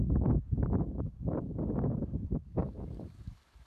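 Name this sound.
wind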